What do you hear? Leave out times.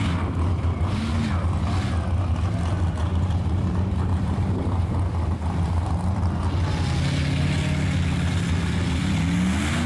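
Lifted 4x4 mud trucks' engines revving hard under load as they drive through a mud pit, pitch climbing and falling again and again.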